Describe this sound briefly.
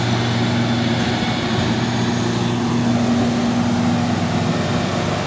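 Komatsu PC1250SP crawler excavator's diesel engine running with a steady low hum, its steel crawler tracks clanking as the machine travels.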